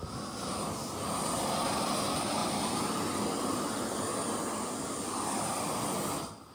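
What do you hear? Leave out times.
Propane torch burning with a steady roar as it scorches a carved wooden dog.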